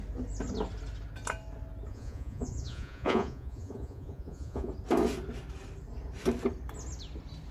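A few sharp knocks and clunks as the heavy metal head of a 1 HP bench drill press is handled and set onto its steel column, the loudest about three and four and a half seconds in. Short bird chirps falling in pitch come in between.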